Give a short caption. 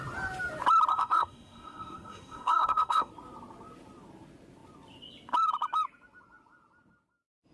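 Local zebra dove (perkutut) cooing.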